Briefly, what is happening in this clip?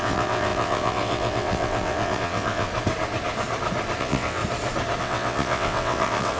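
Twin ALCO diesel locomotives hauling a passenger train: engine rumble and wheels clicking over rail joints, getting louder as the train picks up speed.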